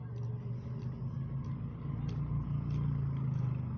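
A motor vehicle's engine running steadily as a low drone, shifting slightly higher in pitch about three seconds in, with scattered light clicks over it.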